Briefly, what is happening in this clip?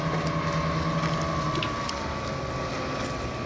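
Speedboat engine running steadily as the boat cruises across open water.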